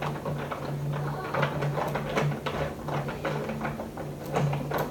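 Irregular clicks and taps of plastic toy construction parts being handled and screwed together, over a steady low hum.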